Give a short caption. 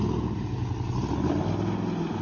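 C3 Chevrolet Corvette's V8 revving hard in a burnout, its rear tyres spinning, with the engine note rising and falling.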